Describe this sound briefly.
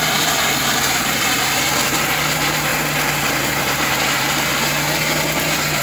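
Gunite nozzle spraying cement mortar onto the wire mesh of a steel pipe, a steady rush of compressed air and sprayed material. Under it a machine engine runs steadily, its low hum drifting slightly in pitch.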